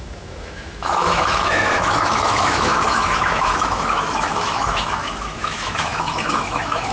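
Water from the flooded tiled shower floor draining down the open shower drain, a steady run of water that starts about half a second in.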